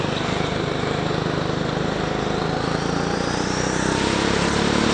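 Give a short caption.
Go-kart engine running hard, heard from on board the kart, its pitch rising on the straights and dropping for the corners.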